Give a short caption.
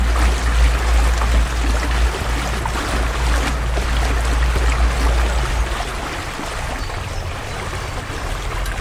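Water gurgling and splashing against the hull of a small aluminium electric boat under way, over a steady low rumble.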